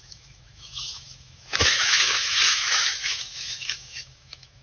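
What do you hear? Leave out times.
Macaque eating a chunk of ripe fruit at close range: biting and tearing into the soft flesh.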